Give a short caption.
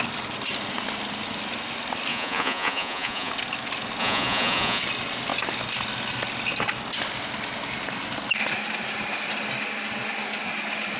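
TIG welding arc and shielding gas hissing steadily while steel hex nuts are welded to a steel plate, with a steady high-pitched whine from a faulty gas pressure regulator.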